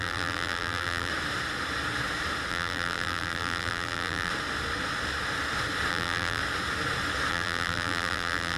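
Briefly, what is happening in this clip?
Steady wind rush over the microphone with the engine of a SYM Joymax GTS 250 EVO maxi-scooter running at an even cruising speed on the open road.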